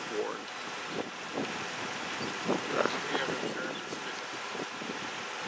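Wind buffeting the camera microphone in open country, with faint voices in the background; the sound cuts off abruptly near the end.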